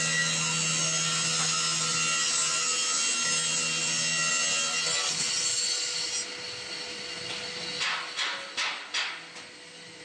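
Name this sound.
CNC router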